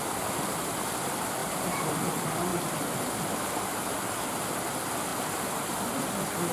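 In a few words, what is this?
ambient noise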